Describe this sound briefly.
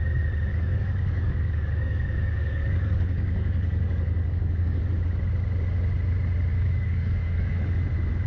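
Harley-Davidson Fat Boy 114's Milwaukee-Eight V-twin running steadily through a Vance & Hines exhaust, a deep even rumble. The recording is overloaded and distorted from the microphone gain being set far too high.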